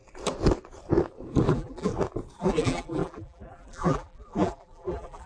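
A person biting and crunching pieces of frozen ice, with crunches coming about twice a second.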